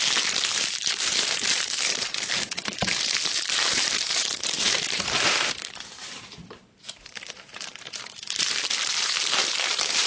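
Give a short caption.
Wrappers of 2022 Bowman Draft Jumbo baseball card packs crinkling and tearing as the packs are ripped open by hand.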